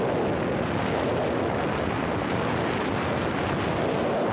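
Steady rush of wind on the microphone from a moving motorbike, with road noise underneath. It cuts off suddenly near the end.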